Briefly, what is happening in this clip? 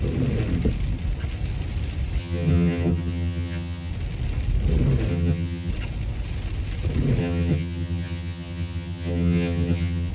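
Inside a car driving in the rain: steady low road rumble and the hiss of rain on the car.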